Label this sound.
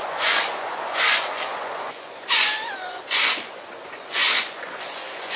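broom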